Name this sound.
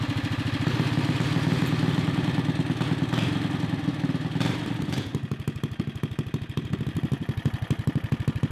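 small engine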